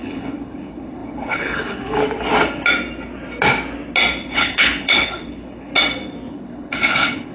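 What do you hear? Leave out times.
A spoon stirring and scraping through spaghetti and cubed cheese in a large speckled enamel stockpot, with irregular clinks and knocks against the pot.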